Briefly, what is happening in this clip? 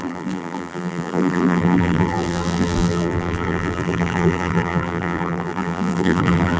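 Scuba diver breathing through a regulator underwater.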